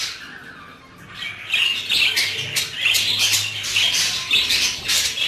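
Budgerigars chattering, a busy stream of short high chirps and squawks that thins out about half a second in and picks up again from about one and a half seconds in.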